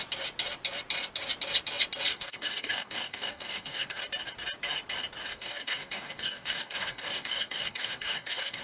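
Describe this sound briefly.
Hand work on the steel of an axe head cut from a motorcycle brake disc.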